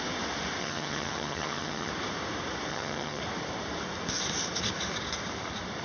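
Steady rushing of a mountain creek, with a short run of footsteps on the dirt trail about four seconds in.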